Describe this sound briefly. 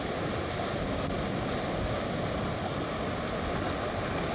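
Ocean surf breaking on a rocky shore and small beach.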